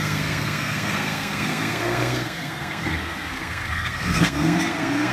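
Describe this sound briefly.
A small dump truck's engine running and revving up and down over and over while it tips its load of soil, the sound breaking off briefly a few times.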